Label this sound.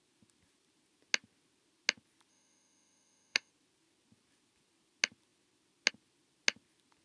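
computer mouse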